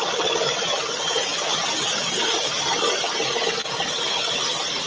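Scroll saw running steadily, its reciprocating blade cutting through a thin wooden panel along a pierced pattern, with a faint even hum under the cutting noise.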